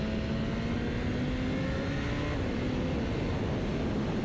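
BMW S1000R inline-four engine pulling under acceleration, its pitch climbing steadily, then dropping at an upshift about two and a half seconds in, over heavy wind noise.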